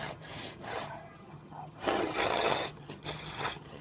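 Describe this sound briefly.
A woman blowing on a chopstick-full of hot ramen noodles in several short breaths.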